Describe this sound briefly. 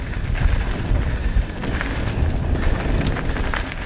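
Mountain bike riding fast down a dirt singletrack. The tyres rumble over the trail and the bike rattles and clicks over the bumps, under a heavy wind rumble on the microphone.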